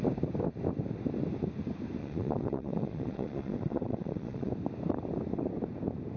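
Wind buffeting the microphone: a loud, uneven rumbling gust noise.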